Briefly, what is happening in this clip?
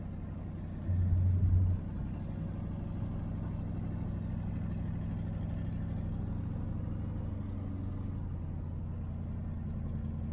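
A motor vehicle's engine running steadily at idle.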